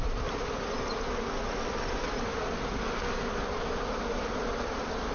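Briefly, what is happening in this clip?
Honeybees humming steadily on an open hive during a frame inspection.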